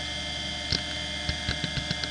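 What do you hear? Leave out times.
Quantum ProDrive LPS 270AT 3.5-inch IDE hard drive initialising just after spin-up.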